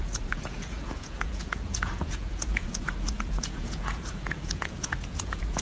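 Cat making a fast, uneven string of short, high squeaks, about four a second, over a steady low rumble.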